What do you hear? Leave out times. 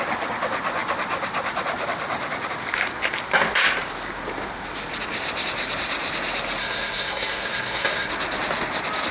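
Graphite pencil shading on notebook paper being blended: quick, fine rubbing strokes on the paper.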